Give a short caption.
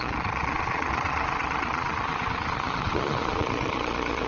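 Diesel tractor engines idling steadily at close range, with a few brief knocks.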